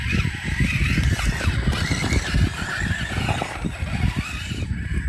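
Scale RC rock crawler's electric motor and geared drivetrain whining as it crawls over rock, the pitch wavering up and down with the throttle, over an uneven low rumble.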